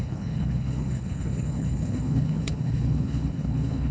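Steady low engine rumble of a motor yacht moving slowly past at close range. A single sharp click comes a little past halfway.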